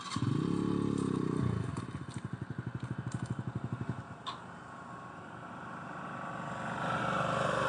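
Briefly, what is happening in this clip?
Motorcycle engine.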